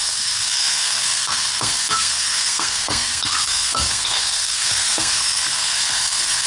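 Pork and garlic sizzling in hot oil in a black wok, with a metal spatula scraping and clinking against the pan as the meat is stirred. The clinks stop a little past halfway and the steady sizzle carries on.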